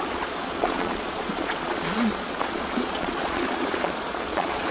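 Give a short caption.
Shallow creek water running steadily.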